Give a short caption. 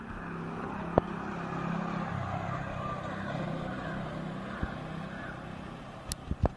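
A motor vehicle passing out of sight.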